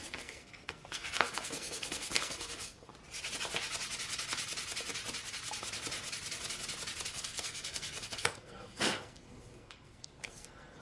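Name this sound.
sandpaper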